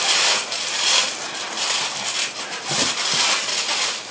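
Scuffling on a backyard trampoline mat as bodies shift and land, with a couple of soft thuds, over an outdoor hiss.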